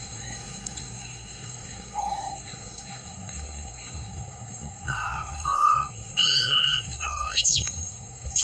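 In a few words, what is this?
animal calls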